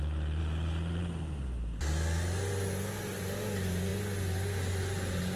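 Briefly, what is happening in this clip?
Off-road 4x4 truck engine revving hard under load, its pitch rising and falling with the throttle.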